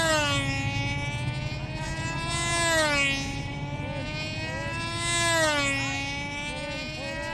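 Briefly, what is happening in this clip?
Small model-aircraft racing engine running flat out on a control-line Slow Goodyear racer.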